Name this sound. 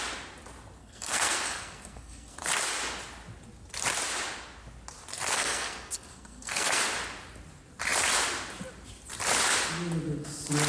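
concert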